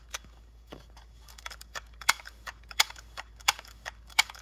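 Multi-pump pneumatic air rifle being pumped up: a regular series of sharp clicks, about one pump stroke every 0.7 seconds, each stroke a loud clack with a softer click between, getting louder from about two seconds in.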